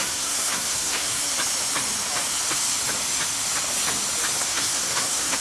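Steam traction engines working under heavy load: a steady hiss of steam, with exhaust beats coming evenly about two to three times a second.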